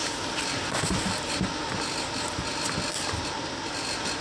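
A few light knocks and thumps from someone moving about a small bedroom, two close together about half a second in and one more shortly after, over quiet room tone.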